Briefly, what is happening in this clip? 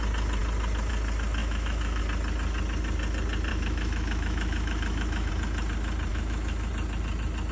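Iveco Daily 50C18 minibus's 3.0-litre four-cylinder turbo-diesel idling steadily with an even firing rhythm.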